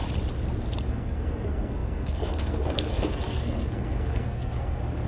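Steady low rumble of wind on the microphone, with a few sharp clicks and splashes as a hooked salmon thrashes in the shallows at the bank.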